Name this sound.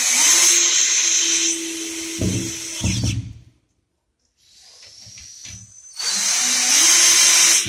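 cordless drill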